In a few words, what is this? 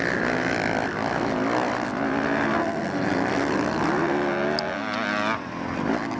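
motorcycle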